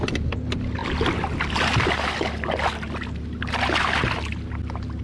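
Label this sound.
fish splashing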